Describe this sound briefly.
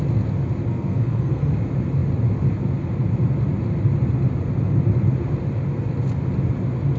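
A car driving through a road tunnel, heard from inside the cabin: a steady low rumble of engine and tyres on the road.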